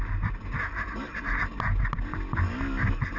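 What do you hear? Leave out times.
Honda dirt bike engine revving up and easing off again and again over a rough trail, heard from a camera on the rider, with wind on the microphone.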